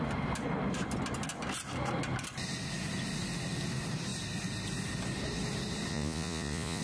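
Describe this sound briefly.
Steady drone of running machinery on a military jet flight line, a low hum with faint whines above it, that changes abruptly several times as shots cut, with scattered clicks and knocks of flight gear and equipment being handled.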